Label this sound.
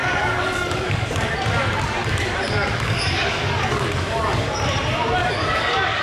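buzzer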